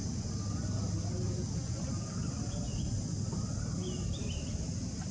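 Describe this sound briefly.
Steady high-pitched drone of an insect chorus, crickets or cicadas, over a low outdoor rumble.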